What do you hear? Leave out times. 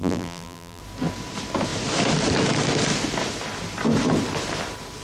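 Someone getting out of a wooden bed: soft knocks and thumps with rustling as bare feet step down onto the floor.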